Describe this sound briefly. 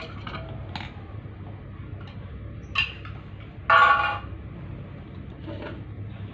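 Metal clinks and taps as a screwdriver knocks against the metal pipes and panels of a chest freezer's compressor compartment.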